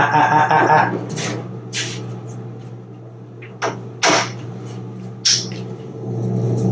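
Sharp clicking and tapping from an African grey parrot: a rapid rattle of clicks lasting about a second, then single sharp clicks spread over the next few seconds.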